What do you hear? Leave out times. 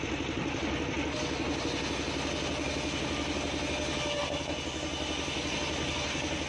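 A small engine running steadily with a fast, even firing pulse.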